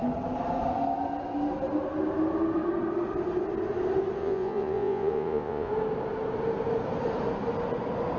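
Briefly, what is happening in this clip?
Electric subway train pulling out of a station: its motors whine in a rising pitch as it accelerates over the rolling noise of wheels on rail.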